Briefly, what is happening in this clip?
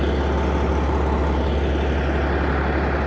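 Ambulance engine running steadily as it pulls slowly away, with tyre noise and no siren.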